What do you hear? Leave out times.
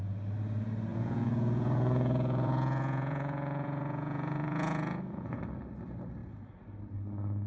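Sports cars' engines revving as they accelerate away one after another.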